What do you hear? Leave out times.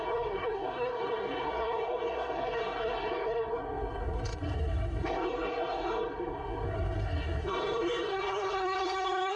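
Air horn of Canadian Pacific GP20C-ECO locomotive 2246 sounding long blasts as the train approaches and passes.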